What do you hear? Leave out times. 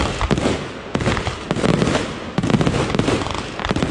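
Fireworks display.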